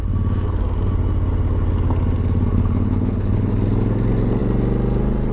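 Motorcycle engine running at a steady cruise, its note holding level with a slight slow rise in pitch, over the crunch and rattle of tyres on a gravel road.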